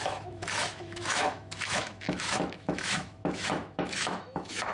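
Kitchen knife chopping lettuce on a wooden cutting board: a steady run of quick cuts, about three a second, each a short swish through the leaves ending in a knock on the board.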